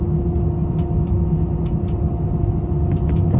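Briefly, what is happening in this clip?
Airliner cabin noise while taxiing: the jet engines' steady low rumble with a few constant humming tones, and a few light knocks and rattles from the cabin.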